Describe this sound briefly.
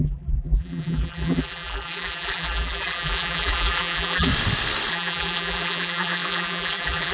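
Angle grinder with an abrasive cut-off disc cutting through a 50 mm round steel bar.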